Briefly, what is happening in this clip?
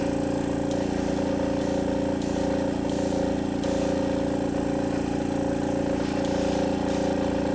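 Airbrush air compressor running: a steady motor hum with a regular low pulsing, under the hiss of air through the Paasche Talon double-action airbrush as it sprays paint.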